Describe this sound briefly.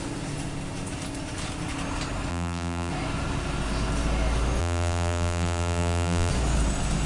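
Irisbus Citelis Line diesel city bus heard from inside the passenger cabin while under way.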